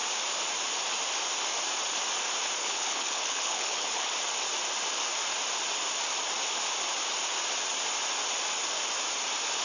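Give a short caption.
Loud, steady rush of a fast mountain creek tumbling through whitewater around boulders.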